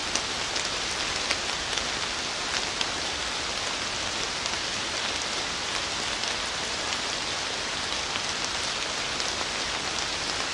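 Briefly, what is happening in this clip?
Steady rain falling in a forest: an even hiss of rain with scattered sharp ticks of individual drops.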